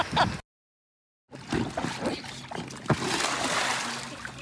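Water splashing as a person falls into a swimming pool, the splash loudest about three and a half seconds in, after a second of dead silence.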